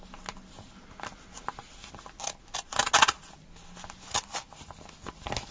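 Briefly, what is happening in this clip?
A pocket-knife letter opener's blade slicing through the edge of a brown paper envelope, with crisp crackles and rustles of the paper. The paper gives several clusters of sharp snaps as the blade cuts along it.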